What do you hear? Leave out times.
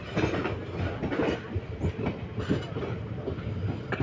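Passenger train coaches rolling past close by, a continuous rumble with a stream of clattering knocks from the wheels on the rails.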